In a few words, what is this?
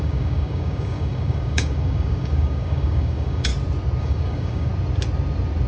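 rifle parts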